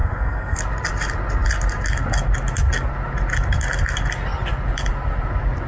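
A cat eating from a ceramic bowl: a run of quick, irregular chewing clicks and crunches lasting about four seconds, over a steady low rumble.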